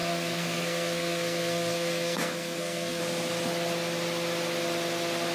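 Steady hiss with a constant hum, the running background of a glassblowing torch station. One sharp click comes a little over two seconds in.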